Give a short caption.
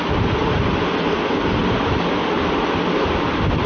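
Steady background hiss.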